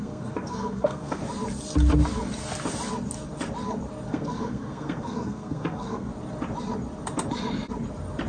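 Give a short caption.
Epson EcoTank ET-2720 inkjet printer printing.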